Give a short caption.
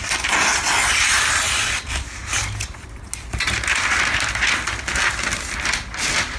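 Large sheets of pattern paper rustling and crinkling as they are lifted, shifted and smoothed on the table, in several long swells.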